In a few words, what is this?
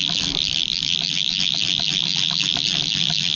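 fishing reel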